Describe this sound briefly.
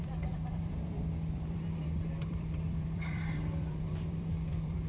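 Airliner cabin noise.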